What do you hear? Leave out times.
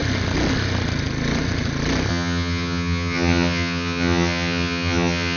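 Walk-behind lawn mower's small single-cylinder engine running steadily at a constant speed. It runs pretty good after sitting unstarted for about five years.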